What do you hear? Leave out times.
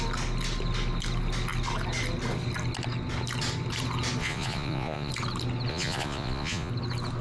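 Close-up mukbang eating sounds: wet chewing and smacking of siomai dumplings in sauce, with many irregular sharp clicks, over a steady low hum.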